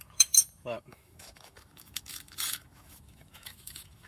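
Metal wrench clinking against metal: two sharp, ringing clinks about half a second in, then scattered lighter clicks and a short scrape near the middle.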